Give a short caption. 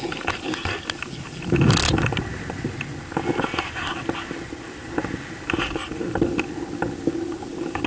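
Steady wind rushing over an action camera's microphone on a tandem paraglider during launch and flight.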